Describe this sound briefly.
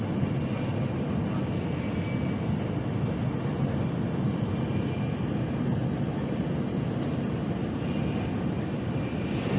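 Steady rushing cabin noise of a Nozomi Shinkansen bullet train running at high speed, heard from inside the passenger car, with faint high whines coming and going.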